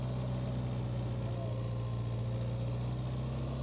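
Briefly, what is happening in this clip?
Mahindra Yuvo tractor's diesel engine running hard as the tractor, bogged in wet mud, tries to pull itself out.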